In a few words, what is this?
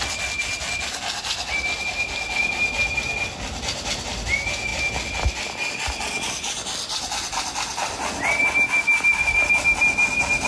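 whistle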